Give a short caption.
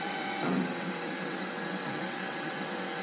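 Powered tube bender running with a steady motor hum and whine as it bends a steel tube to 93 degrees.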